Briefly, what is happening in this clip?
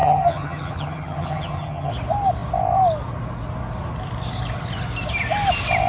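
Morning birdsong.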